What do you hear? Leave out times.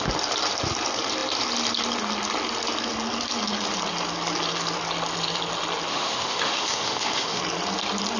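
Bread manchurian pieces of bread and grated vegetables deep-frying in hot oil in a kadai, giving a steady sizzle of bubbling oil.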